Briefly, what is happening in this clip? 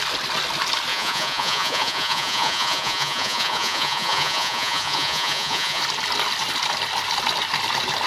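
Steady splash and rush of running water in a pool.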